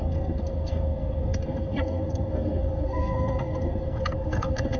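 Steady low rumble inside a car cabin with a constant hum, scattered small clicks and taps, a short high beep a little over three seconds in, and one sharp click near the end.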